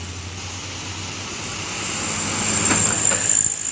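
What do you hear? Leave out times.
Road traffic: a truck approaching, its engine hum and tyre noise growing steadily louder as it nears.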